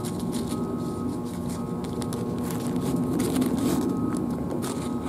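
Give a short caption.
Light rustling and faint tapping of a folded slip of paper as fleas are tipped off it into a small glass cup, over a steady low room hum.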